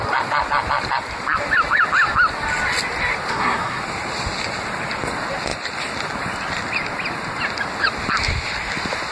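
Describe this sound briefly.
Greylag geese honking close by, in short repeated calls.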